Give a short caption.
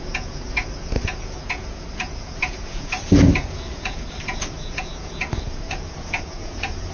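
A clock ticking steadily, with evenly spaced ticks throughout.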